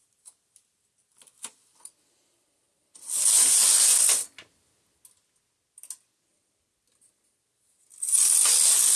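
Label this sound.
knitting machine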